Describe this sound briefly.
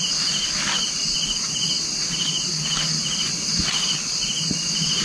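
Night insect chorus: a steady high-pitched drone of insects.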